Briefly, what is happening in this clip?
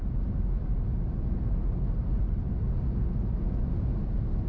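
Car cruising at motorway speed.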